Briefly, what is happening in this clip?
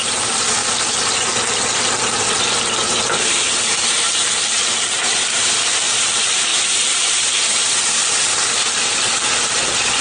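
Pork chops searing in a hot pan: a steady, even sizzle of frying.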